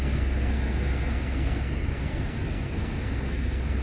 Saint-Pierre-la-Garenne, France - Boat
A tourist boat is passing by on the Seine river. It's the Nicko cruises, transporting german people.